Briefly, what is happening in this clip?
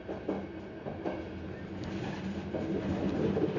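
Train running from inside its front end, with a steady running hum.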